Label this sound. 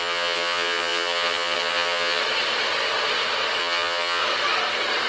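appliance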